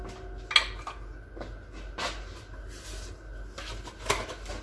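A stainless steel mixing bowl rings faintly and dies away in the first second. A few soft knocks and rubbing sounds of kitchen handling follow, the sharpest about a second in and another near the end.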